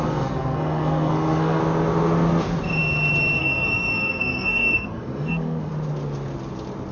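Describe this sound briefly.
Mitsubishi Lancer Evolution's turbocharged four-cylinder engine at racing pace, heard from inside the cabin.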